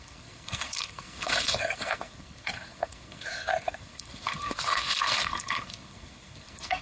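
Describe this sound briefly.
A spoon stirring and scraping blood cockles in their shells, with the shells clattering, in several short bursts of scraping and clicking and quiet gaps between.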